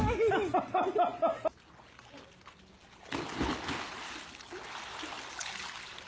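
A quick run of short, high cries, then a sudden cut. About three seconds in, water starts splashing and sloshing in a swimming pool as swimmers dive and kick underwater.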